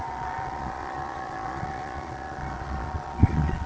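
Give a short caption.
Steady whistling drone of several notes sounding together at once, from bamboo flutes on kites flying high.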